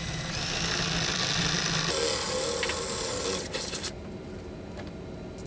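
Cordless drill with a 3/8-inch bit enlarging a hole in a metal panel: the motor whine comes up at the start, turns rougher as the bit cuts about one and a half seconds in, and the drill stops about three and a half seconds in, leaving a few light clicks.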